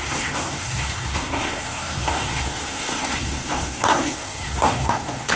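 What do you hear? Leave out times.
Hard-boiled eggs frying in shallow oil in a metal kadai, a steady sizzle.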